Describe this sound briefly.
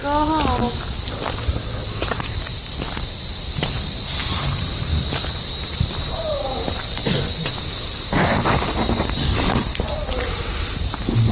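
Footsteps on a gravel track: irregular short crunches throughout, under a steady high-pitched insect drone.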